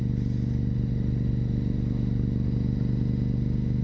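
2004 Honda RC51 SP2's 1000cc V-twin engine running at a steady cruise, its pitch holding even.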